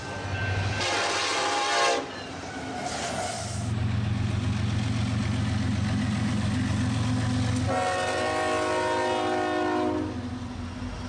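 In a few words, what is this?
train horn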